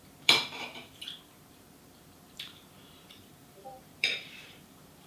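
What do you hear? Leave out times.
Metal fork clinking and scraping against a ceramic bowl while eating, in about six short, separate clinks.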